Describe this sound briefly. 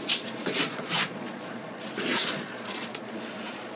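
Masking tape being peeled off its roll and wrapped around an antler knife handle: many short, irregular peeling sounds.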